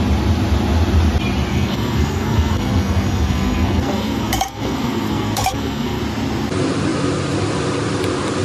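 Steady low rumble of street-stall background noise, with two sharp clicks about a second apart near the middle.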